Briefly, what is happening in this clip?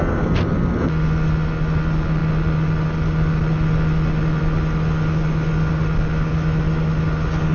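Small single-cylinder sport motorcycles held near top speed in sixth gear, about 145 km/h, the engine note mixed with wind rush. First a Yamaha R15 V3.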